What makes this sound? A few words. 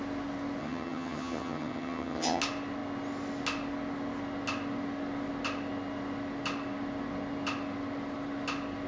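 laser machine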